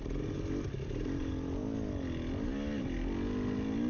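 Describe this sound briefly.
KTM 300 XC single-cylinder two-stroke dirt bike engine being ridden on a trail, revving up and falling back again and again as the throttle is worked.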